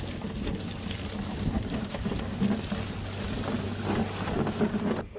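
Steady rushing wind noise on the microphone with a low rumble underneath. It drops away abruptly about four and a half seconds in, and a single sharp click follows just before the end.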